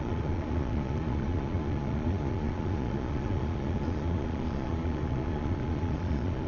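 Steady machine hum with an even whooshing noise and a faint constant high tone, unchanging throughout.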